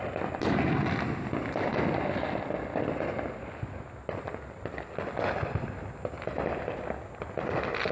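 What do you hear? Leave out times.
Many fireworks going off at once: a steady crackle of firecrackers with sharp bangs, and several louder booming reports that echo briefly.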